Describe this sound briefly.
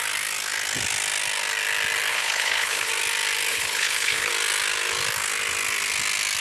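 Electric animal hair clipper running continuously, a steady buzz of constant pitch as its blades shear the hair on a horse's lower leg.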